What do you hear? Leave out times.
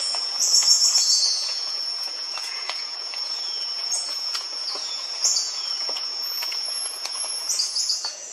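Tropical forest ambience: insects keep up a steady high ringing while birds call.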